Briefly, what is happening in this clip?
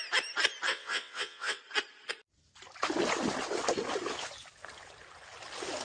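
A person's voice in a quick run of evenly spaced pulses, like laughing.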